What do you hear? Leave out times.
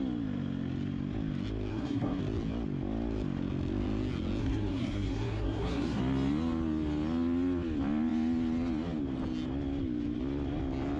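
GasGas MC250 two-stroke motocross bike ridden hard on a sandy track, its revs rising and falling through the turns.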